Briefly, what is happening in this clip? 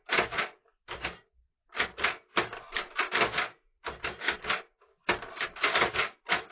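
Clover 810S typewriter being typed on by hand: quick runs of key strikes, the type bars clacking against the paper, in bursts with short pauses between words.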